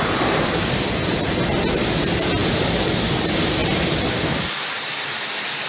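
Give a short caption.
Paint spray guns hissing steadily as they spray paint onto an aircraft's skin.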